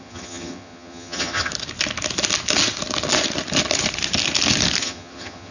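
Clear plastic wrap on a foil trading-card pack being torn open and crinkled by hand, a run of crackling with two sharp cracks about two and a half seconds in.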